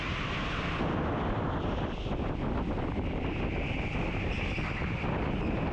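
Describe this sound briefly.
Onboard sound of a go-kart at speed on a concrete indoor track: dense rushing noise from the motor, tyres and wind buffeting the microphone.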